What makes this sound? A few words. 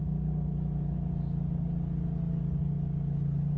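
UTV engine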